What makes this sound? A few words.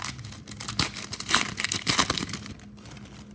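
card pack wrapper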